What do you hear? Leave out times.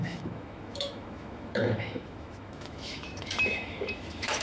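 Glassware being handled.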